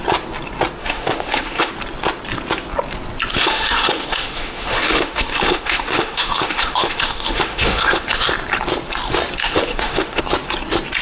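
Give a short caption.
Close-miked crunching and chewing of whole raw shallots coated in chili sauce: a dense run of crisp bites and chews.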